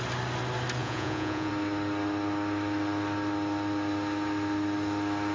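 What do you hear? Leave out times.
Claas Jaguar self-propelled forage harvester running steadily at working speed, a loud mechanical drone with a hiss and steady whining tones.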